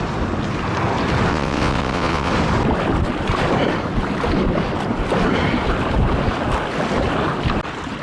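Wind buffeting the microphone over the wash of sea water as a kayak is paddled across calm water, with a few brief splashes from the paddle strokes between about three and six seconds in.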